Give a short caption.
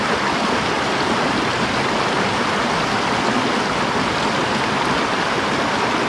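Small mountain headwater stream running over little cascades into a rocky pool: a steady, even rush of water.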